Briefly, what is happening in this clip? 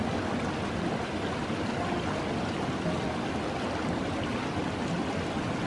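Shallow creek running fast over rocks: a steady rushing and burbling of flowing water.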